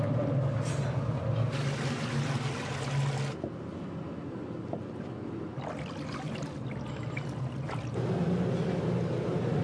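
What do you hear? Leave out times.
A run of short restaurant-kitchen sounds cut together: bursts of liquid pouring and splashing over a steady low hum.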